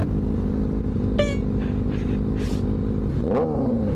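Yamaha R3 motorcycle's parallel-twin engine running steadily while riding; near the end its note drops and then climbs again.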